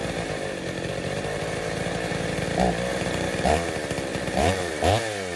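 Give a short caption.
Ported Dolmar 116si two-stroke chainsaw with a 25-inch bar cutting a large log.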